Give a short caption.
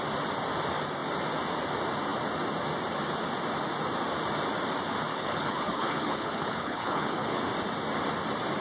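Steady rain falling on a wet balcony table and railing, an even, unbroken hiss with no single drops standing out.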